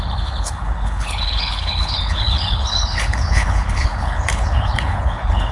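A knife whittling a small wooden stick, making a few sharp faint clicks as the blade bites. Birds chirp in short trills over a steady outdoor hiss and low rumble.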